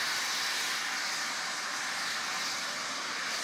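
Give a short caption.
Peppercorn A1 steam locomotive 60163 Tornado venting a great cloud of steam.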